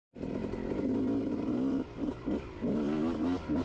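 Honda CR250 two-stroke single-cylinder dirt bike engine pulling under throttle, its pitch rising and falling as the throttle is rolled on and off, with short dips about two seconds in and again near the end. The sound starts abruptly just after the beginning.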